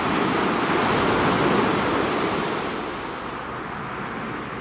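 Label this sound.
sea waves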